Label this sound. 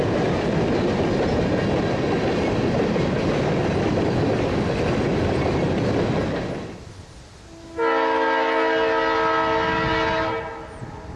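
freight train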